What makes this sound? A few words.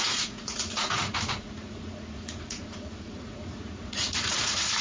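plastic bag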